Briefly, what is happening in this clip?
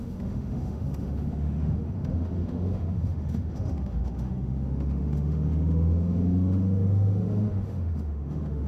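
Chrysler 2.2-litre four-cylinder engine under hard acceleration in a manual car, heard from inside the cabin.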